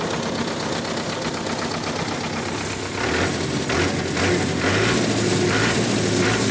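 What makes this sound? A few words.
tractor engine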